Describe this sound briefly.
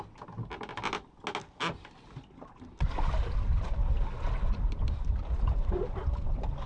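A few sharp knocks and clicks against a quiet background.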